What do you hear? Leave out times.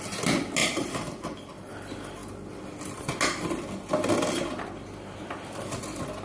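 Kettle popcorn maker popping corn.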